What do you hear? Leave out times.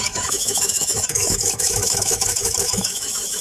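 Wire whisk beating lemon cream in a small stainless steel saucepan: a fast, steady scraping and swishing of the wires against the pan as the cream cooks and thickens.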